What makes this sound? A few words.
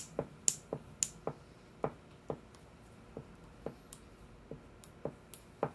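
crayon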